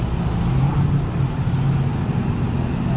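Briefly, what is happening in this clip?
Steady low outdoor rumble with no speech.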